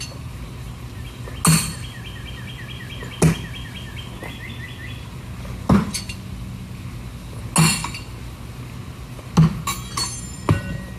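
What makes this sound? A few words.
throwing knife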